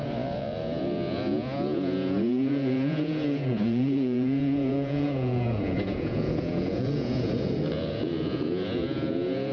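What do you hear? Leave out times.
The 1982 Frigerio-Puch 250 motocross bike's two-stroke single-cylinder engine, heard close up from on board, revving hard and dropping back over and over as the bike is ridden around a rough track, over a steady rushing noise.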